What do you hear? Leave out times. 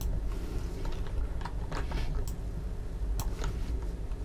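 Irregular clicks from a computer keyboard and mouse, about a dozen short clicks spread unevenly, over a steady low hum.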